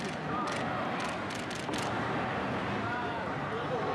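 Indistinct voices and crowd noise, steady throughout, with about six sharp clicks in the first two seconds.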